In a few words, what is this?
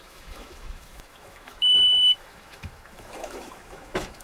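boat motor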